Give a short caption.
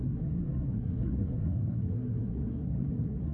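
Steady, loud cabin noise of a jet airliner climbing after takeoff: a deep, even rumble of engines and rushing air heard from inside the cabin.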